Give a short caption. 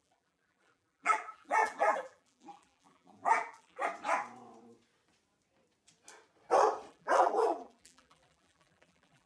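A puppy barking in three clusters of two or three barks each.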